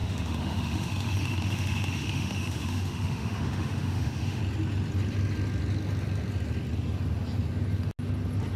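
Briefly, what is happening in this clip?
A steady low engine drone running without change, with faint voices in the background.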